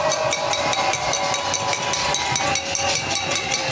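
Demonstration crowd banging rhythmically on pots and pans, a quick, even clatter of about six strikes a second, with long steady whistle-like tones sounding over it.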